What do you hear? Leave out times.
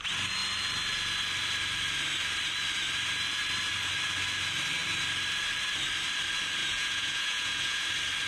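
Cordless drill fitted with an abrasive bit, grinding out fiberglass in a boat hull.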